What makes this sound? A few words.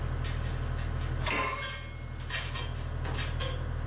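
track loader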